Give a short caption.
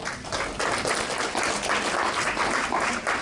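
Audience applauding.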